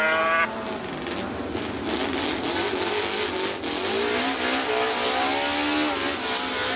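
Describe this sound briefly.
Racing motorcycle engines accelerating hard.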